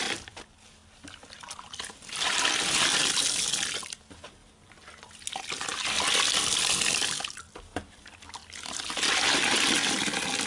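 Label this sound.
sponge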